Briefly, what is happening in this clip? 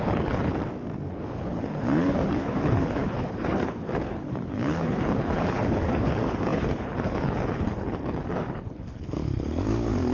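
Motocross bike engine heard from the bike itself, revving hard and backing off the throttle over and over as it is raced.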